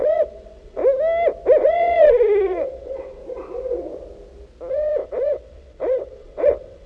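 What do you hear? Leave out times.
Barred owl hooting: a series of rich, pitched hoots.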